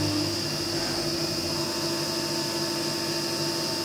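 CNC milling machine cutting a metal block with an end mill under flood coolant: a steady spindle whine and cutting noise over the hiss of the coolant spray.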